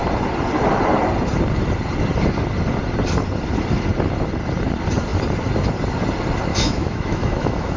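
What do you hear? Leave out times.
Merak local passenger train running on the rails.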